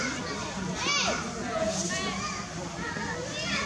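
Many overlapping high-pitched voices, like children playing, with a louder arching call about a second in.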